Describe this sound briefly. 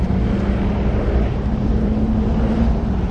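An engine running steadily.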